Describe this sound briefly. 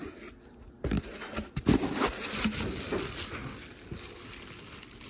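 Cardboard box and plastic-bagged parts being handled: irregular rustling, crinkling and scraping with scattered knocks.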